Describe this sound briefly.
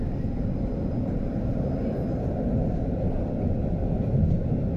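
HF 11 AC tram running along the track: a steady rumble of wheels on rail and running gear.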